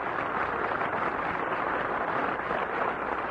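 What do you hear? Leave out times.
Studio audience applauding steadily on a 1942 radio broadcast recording, greeting the star after his introduction.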